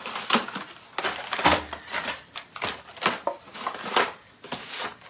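Hot Wheels cars in plastic blister packs on cardboard cards being handled and set down, a string of irregular light clicks and crinkles, with a heavier knock about one and a half seconds in.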